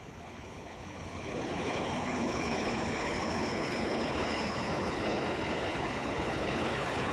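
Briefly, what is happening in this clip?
An electric commuter train passes over a level crossing.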